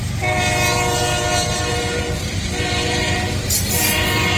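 Freight train's locomotive air horn blowing a chord in separate blasts: a long one starting just under half a second in, a shorter one, and another long one beginning near the end. Under it runs the steady low rumble of loaded flatcars rolling past on the rails.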